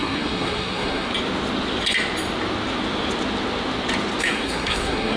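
Main bearing shells being pressed into the main saddles of a Mopar 440 engine block: a few light metallic clicks and clinks, the loudest a quick double click about two seconds in. A steady low hum underneath.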